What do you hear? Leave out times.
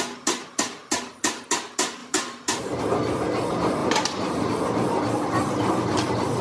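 Power tools working steel: a drill bores through a steel plate with a steady whine.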